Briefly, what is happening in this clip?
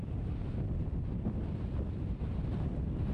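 Steady wind rushing over the microphone of a vehicle driving at speed on a highway, with the low rumble of the road mixed in.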